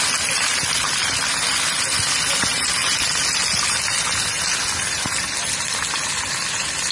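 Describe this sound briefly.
Egg-battered kangkong (water spinach) sizzling in hot oil in a wok, a steady hiss with fine crackling pops.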